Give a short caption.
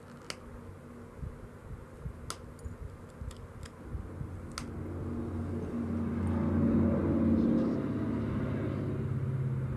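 Obsidian knife edge being pressure-flaked with a pointed tool: a dozen or so sharp, irregular clicks as small flakes pop off.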